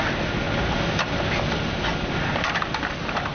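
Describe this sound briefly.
Steady hum of factory machinery.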